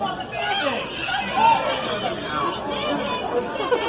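Crowd chatter: several spectators talking and calling out at once, voices overlapping.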